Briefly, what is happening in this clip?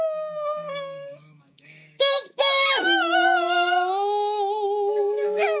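Small pet dog howling along in long, drawn-out wavering notes, as if singing.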